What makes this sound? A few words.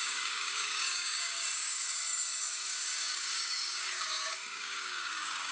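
circular saw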